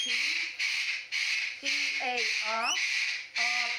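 Lorikeets screeching, a harsh, almost unbroken din in several long bursts with short gaps between them. A person's voice sounds over them in the middle and at the end.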